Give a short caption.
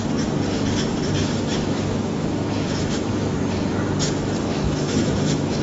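Felt-tip permanent marker writing on paper: faint scratches and squeaks of pen strokes in short runs with pauses between, over a low steady hum.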